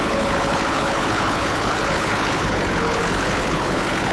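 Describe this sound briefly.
Tractor's diesel engine running steadily while being driven.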